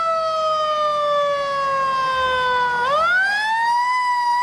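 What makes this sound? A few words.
siren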